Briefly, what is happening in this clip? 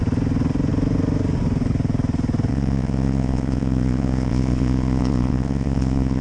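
Dirt bike engine running steadily while trail riding, heard from a helmet-mounted camera. Its pitch rises and falls with the throttle.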